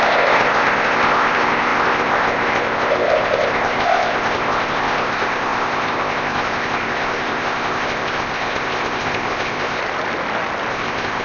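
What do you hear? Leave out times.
Large congregation applauding steadily.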